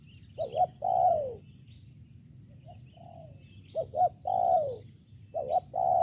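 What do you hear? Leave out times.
Spotted dove (tekukur) cooing over and over.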